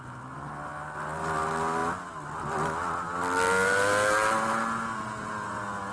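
Ducati Panigale V4 R superbike engine at race speed, heard from the onboard camera. The engine note drops sharply about one and a half seconds in as the throttle closes, then climbs again under acceleration, loudest around three and a half seconds in, and eases slightly near the end.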